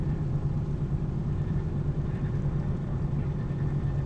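Motorboat engine running steadily at low revs, an even low hum.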